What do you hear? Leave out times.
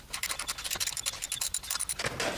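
Cordless drill running through a drilling jig to drill out a stripped head bolt hole in an aluminium LS V8 block, in four long runs that stop abruptly.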